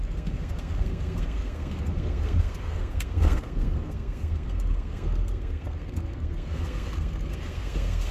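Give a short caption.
Heavy rain on a car's windshield and roof, heard from inside the cabin, over the car's steady running noise.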